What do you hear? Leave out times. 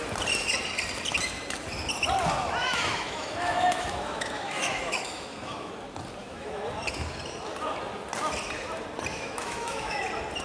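Badminton play in a large sports hall: sharp, irregular clicks of rackets striking shuttlecocks across several courts, under steady background chatter of voices.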